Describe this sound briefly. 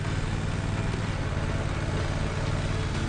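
Honda Rebel 1100's parallel-twin engine and exhaust running steadily while the motorcycle is ridden along.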